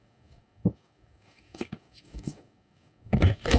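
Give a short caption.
Plastic squeeze bottle of sauce being squeezed and squirted into a pair of trainers.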